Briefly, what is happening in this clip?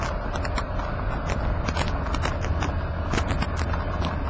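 Underbody road noise of a Nissan Kix driving on a dirt track: a heavy, steady rumble and tyre noise, with frequent sharp clicks of grit and small stones kicked up against the underside.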